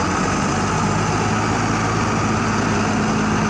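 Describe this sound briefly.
Caterpillar 120H motor grader's diesel engine running steadily under load as the grader drives down the ramps off a self-loader truck's deck.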